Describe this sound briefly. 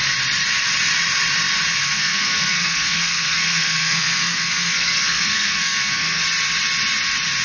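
CNC plasma torch cutting a steel pipe turned in the machine's rotary chuck.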